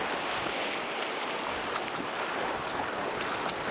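Small Lake Michigan waves washing over a shallow, pebbly shore: a steady rush with faint splashing ticks, mixed with wind.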